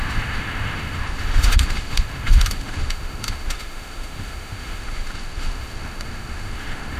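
Mountain bike descending fast over a rough dirt trail: steady rumble of tyres and rattling bike, with wind rushing over the microphone. Two loud knocks about one and a half and two seconds in as the bike hits bumps, followed by a few lighter clicks.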